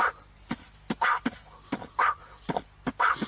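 A goat making a rapid series of short, sharp huffs and puffs through its mouth at an irregular rhythm, several to the second.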